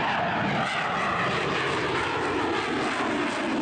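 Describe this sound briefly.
Sukhoi Su-27's twin Saturn AL-31F turbofan jet engines passing in a low display flight. A whine falls in pitch as the jet goes by.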